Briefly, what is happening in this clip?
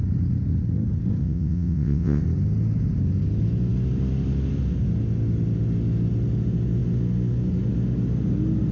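Snowmobile engines, the nearest the rider's own Arctic Cat, running at low speed and being revved. Several engines are heard at once, their pitch rising and falling with the throttle over a steady low rumble.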